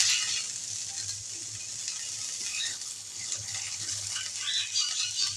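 Chopped fresh coriander leaves going into hot mustard oil in a frying pan: a sizzle that flares loudest as they go in, then settles to a steady hiss with scattered light pops.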